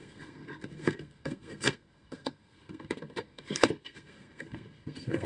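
A sealed cardboard toy box being pried open by hand: an irregular string of scrapes, rubs and sharp little snaps of cardboard, some louder than others.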